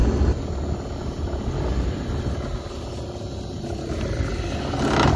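Outboard motor of a small boat running with a low rumble, easing off about half a second in and picking up again near the end.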